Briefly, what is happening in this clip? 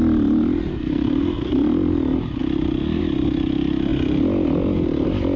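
Single-cylinder four-stroke engine of a 2013 KTM 250 XC-F dirt bike, ridden hard off-road, its revs rising and falling continuously with throttle and gear changes.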